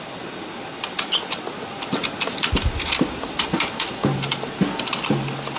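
Irregular small clicks and taps of fingers and fingernails handling a compact metal-cased Bluetooth amplifier and its gold-plated speaker binding posts. They start about a second in and grow busier.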